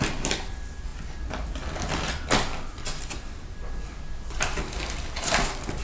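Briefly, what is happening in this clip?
Clear plastic packaging bags crinkling and rustling in short, irregular rustles as hands move through fur sandals packed in a cardboard box.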